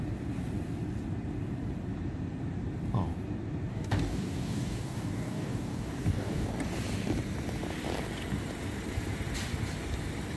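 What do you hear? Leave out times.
Car power window motor lowering the side glass, over a steady low rumble of the car, with a few light clicks and knocks.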